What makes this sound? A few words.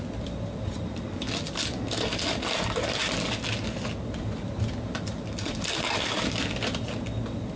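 foil wrapper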